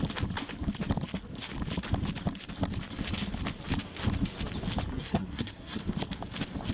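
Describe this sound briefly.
Indistinct chatter of a group of people outdoors.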